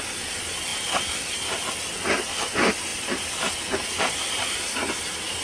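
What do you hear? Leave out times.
Garden hose spray nozzle jetting water onto lava rock in a plastic crate, rinsing the new filter media: a steady hiss with spatters of water on the rock.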